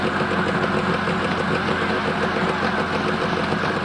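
Small dune buggy engine idling steadily with an even, rapid pulsing beat.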